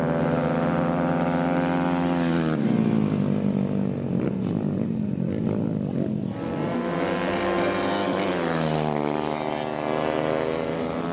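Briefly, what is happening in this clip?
Motorcycle engines revving hard through the gears on a drag run, the pitch climbing and falling away with each gear change, several runs in a row.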